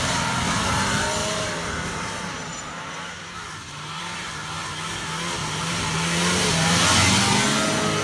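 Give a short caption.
1979 Ski-Doo Citation 300 snowmobile's two-stroke engine running while ridden over snow, its pitch rising and falling with the throttle.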